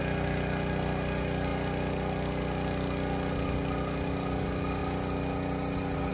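Small outboard motor running at a steady speed, its pitch unchanging.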